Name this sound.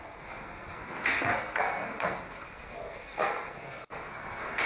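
skateboard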